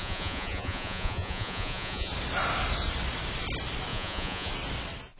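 A cricket chirping at night, short high chirps repeating evenly about once every second, faint over a steady hiss.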